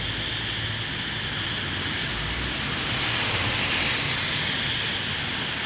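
Steady hiss of rain and traffic on a wet city street. A passing vehicle's tyres on the wet road swell the hiss about halfway through, then it fades back.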